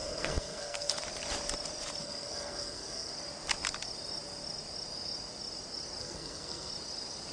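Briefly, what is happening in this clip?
Crickets chirping in a night scene of a horror film's soundtrack, a steady high trill with a few faint clicks.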